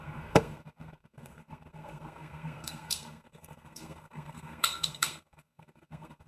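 Scattered metal clinks and knocks of hand tools and parts at a pit bike's rear axle, with one sharp knock about half a second in and a cluster of clicks around five seconds, over a faint steady low hum.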